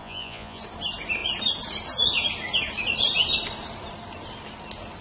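Bird calls: a quick jumble of short, high chirping notes starting about a second in and lasting roughly three seconds, followed by a few faint clicks.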